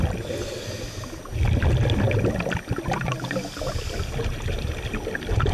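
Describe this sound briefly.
Scuba diver breathing through a regulator underwater: a soft hiss on each inhale.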